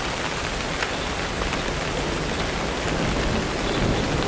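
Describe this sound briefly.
Steady heavy rain with low rumbles of distant thunder swelling and fading underneath.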